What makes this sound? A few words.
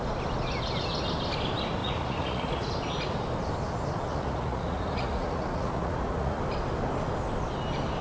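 songbird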